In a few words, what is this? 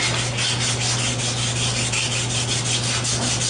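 emery cloth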